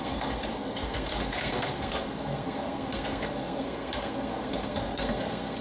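Typing on a computer keyboard: irregular key clicks, some in quick runs.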